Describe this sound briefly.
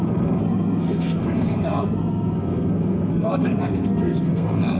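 Audi R8's V8 engine and road noise heard inside the cabin: a steady low drone while cruising, with no rise in revs.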